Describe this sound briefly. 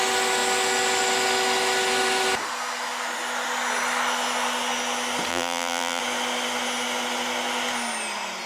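Home-made CNC router's spindle running steadily as it cuts a wooden sign, a whine with several steady tones.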